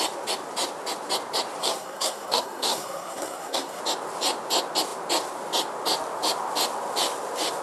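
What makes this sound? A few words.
insect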